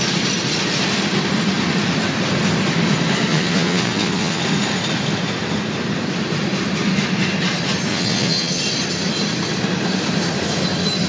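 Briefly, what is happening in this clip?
Gondola cars of a CSX freight train rolling past close by: a steady, loud wheel-on-rail noise.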